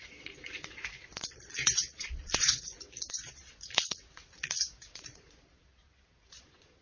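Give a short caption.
Slime squelching and crackling as it is squeezed out of a plastic piping bag and pressed by hand, in a fast irregular run of sticky clicks and pops with the bag crinkling.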